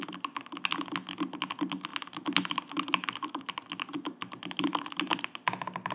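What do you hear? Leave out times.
Fast, continuous typing on a J-02 LE gasket-mounted mechanical keyboard with lubed Thic Thock Marshmallow V1 linear switches, a carbon-fibre plate and GMK Olivia keycaps: a dense, unbroken stream of key strikes.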